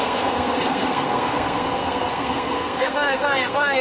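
Electric commuter train running past, a steady rail noise; players' voices come in over it near the end.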